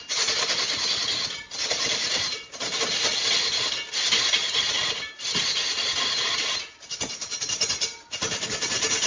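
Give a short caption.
A turning tool cutting into red incense wood spinning on a large wood lathe: a loud, rough scraping hiss broken by frequent short gaps.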